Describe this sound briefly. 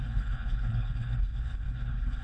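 Four-wheel drive on the move over a dirt track, heard from a camera mounted under the vehicle beside the front wheel.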